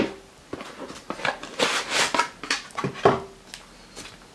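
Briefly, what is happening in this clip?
Handling noise from a knit sneaker being turned over in the hands.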